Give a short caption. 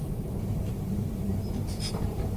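Black PVC electrical insulating tape being handled and wrapped around twisted wire joints: scattered soft crinkles and clicks over a steady low hum.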